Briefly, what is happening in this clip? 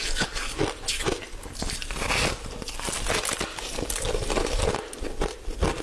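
Freezer frost being bitten and chewed, a dense, unbroken run of crisp crunches and crackles.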